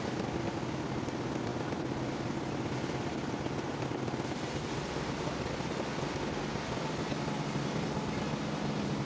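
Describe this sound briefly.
Sawmill machinery running steadily, a constant mechanical hum with a low drone.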